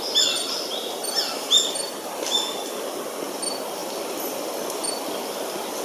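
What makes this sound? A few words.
birds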